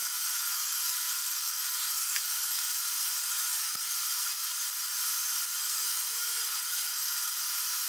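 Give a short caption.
Milling machine spindle running steadily while cutting a small steel camshaft blank: an even high-pitched whine over a hiss.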